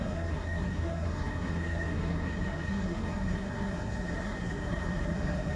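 Helicopter in flight heard from inside the cabin: a loud, steady drone of rotor and engine with a thin steady whine above it.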